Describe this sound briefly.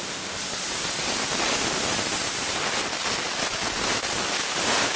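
Tenya Cut60c plasma cutter torch cutting a circular hole in a thin metal sheet: a loud, steady hiss of the plasma arc and its air jet, over a faint steady machine hum.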